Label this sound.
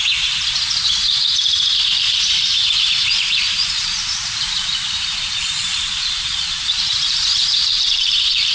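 chirping chorus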